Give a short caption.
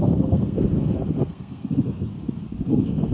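Wind buffeting an outdoor microphone.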